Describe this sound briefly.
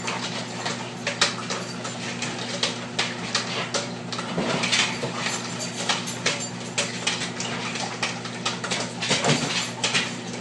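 Steady low hum of reef aquarium equipment, with scattered irregular clicks and small pops over it.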